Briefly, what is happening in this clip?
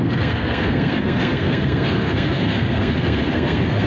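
Passenger train running, heard from an open coach doorway: a steady rumble and rattle of wheels on the rails.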